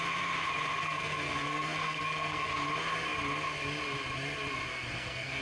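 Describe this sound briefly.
Polaris Switchback Assault 144 two-stroke snowmobile running along a trail through a Bikeman Velocity trail-can exhaust. The throttle rises and falls.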